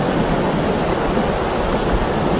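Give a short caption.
Snowmelt creek rushing steadily over rocks, a constant even water noise with no break.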